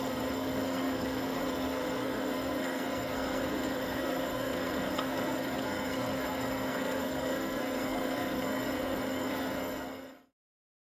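Laboratory vacuum pump running steadily as it evacuates a bell jar: a constant hum with a few steady tones. It fades out about ten seconds in.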